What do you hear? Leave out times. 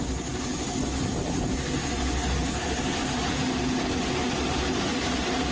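Sentinel vertical-boilered steam locomotive under way, with a steady hiss of steam over the running noise of its wheels on the rails.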